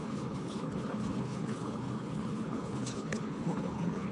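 Trading cards being handled and stacked, giving a few faint light taps, over a steady low hum.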